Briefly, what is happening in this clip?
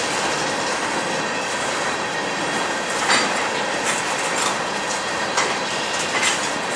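Freight train tank cars rolling past, their steel wheels running on the rails in a steady rumble. Sharp clacks come now and then.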